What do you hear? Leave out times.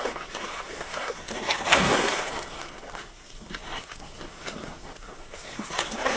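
Emperor penguins splashing in and out of a hole in the sea ice, with water sloshing and many short splashes throughout.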